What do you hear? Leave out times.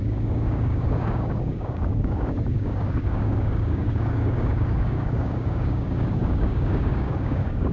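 Motorcycle engine running steadily while riding at road speed, with heavy wind noise on the microphone.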